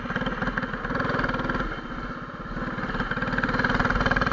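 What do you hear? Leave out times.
Small go-kart engine with a racing header exhaust running under way.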